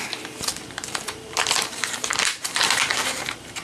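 Crinkly packaging being handled, giving irregular crinkles that come in two spells through the middle and later part.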